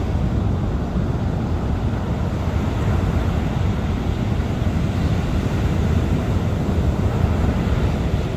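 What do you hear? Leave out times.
Surf breaking steadily on a sandy beach, a continuous wash of waves that swells now and then, with wind rumbling on the microphone.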